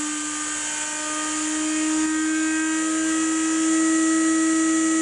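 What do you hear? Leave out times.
Reed-switch-triggered mini window pulse motor spinning at high speed, about 17,000 RPM, with a steady high whine.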